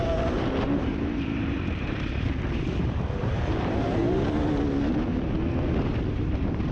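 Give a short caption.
Motocross bike engine revving up and down again and again.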